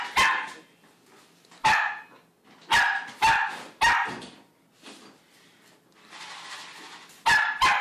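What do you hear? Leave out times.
Shetland Sheepdog puppy barking sharp, high barks in quick runs of two to four, about ten in all, demanding her food at feeding time.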